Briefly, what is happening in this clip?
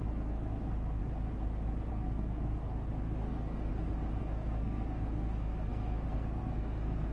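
Isuzu Erga Mio (KK-LR233J1) city bus running with a steady low diesel rumble.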